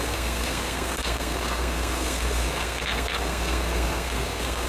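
A few faint small clicks of a 3.5-inch floppy disk's plastic shell being worked apart by hand: one about a second in and two close together a little after three seconds.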